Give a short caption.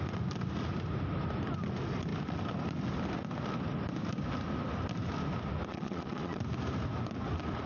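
Aerial fireworks shells bursting one after another without a break: a dense, loud run of booms and crackles.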